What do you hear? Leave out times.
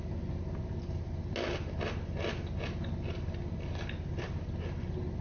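A thin clear plastic tub of wasabi-coated peanuts being handled.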